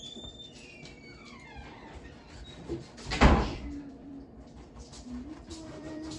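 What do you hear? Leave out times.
A kitchen knife slicing soft bread on a wooden cutting board, with a few dull knocks as the blade meets the board.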